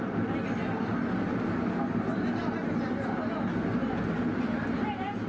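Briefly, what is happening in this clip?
Busy restaurant-kitchen noise: a steady rushing din with people talking in the background and a few scattered clicks and clatters.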